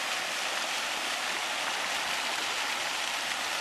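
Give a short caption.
Splash-pad fountains running: water pouring from an umbrella fountain and spurting from ground jets into shallow pool water, a steady hiss.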